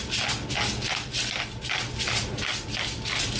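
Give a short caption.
Hand-twisted salt and pepper grinders grinding over a dish.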